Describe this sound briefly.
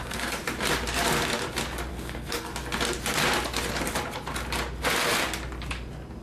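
Crinkling and crackling of a metallized anti-static bag being handled and opened to take a motherboard out, with rustles from the cardboard box; many irregular sharp crackles and clicks.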